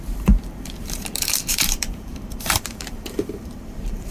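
Glossy trading cards being flipped through by hand, each card sliding off the stack with a short papery swish. There are a few swishes, the loudest about halfway through.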